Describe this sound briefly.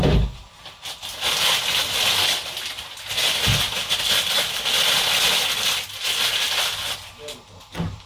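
Fresh sweet corn husks being torn and stripped from the ears by hand.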